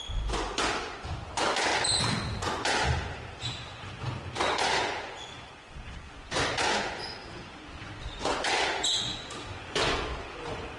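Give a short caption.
Squash rally.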